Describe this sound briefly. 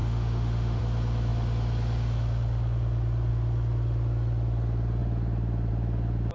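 Fishing trawler's engine running loudly and steadily with a deep, unchanging hum, heard close from inside the hull.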